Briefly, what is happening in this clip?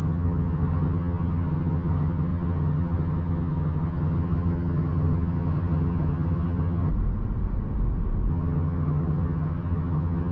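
2024 Cadillac CT5-V Series cruising at highway speed, heard from inside the cabin: its twin-turbo 3.0 L V6 runs as a steady low drone under tyre and road noise.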